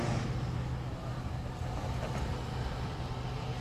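Cars driving slowly past in a parade, their engines running with a steady low hum. A brief rush of tyre noise comes at the start as one passes close.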